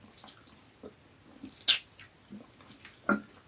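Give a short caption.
A person chewing chicken adobo wings and picking the meat off the bones by hand.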